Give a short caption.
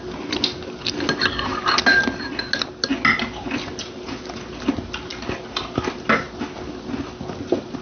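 Spoons and chopsticks clinking and scraping against ceramic bowls and plates as children eat, in scattered light clicks. A faint steady hum runs underneath.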